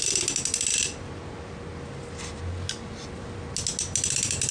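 Super Tool ratcheting ring spanner's ratchet clicking rapidly as it is worked: it stops about a second in, gives one click near three seconds, then clicks rapidly again near four seconds. A crisp, solid ratchet action, working perfectly.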